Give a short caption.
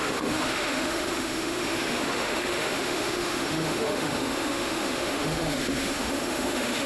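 A canister vacuum cleaner running steadily with a faint whine.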